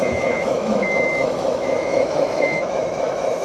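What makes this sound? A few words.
RC truck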